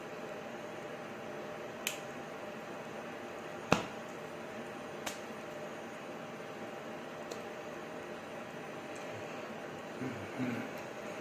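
Steady hiss of room and microphone noise, with a few sharp clicks and taps from hands meeting during sign language. The loudest click comes about three and a half seconds in.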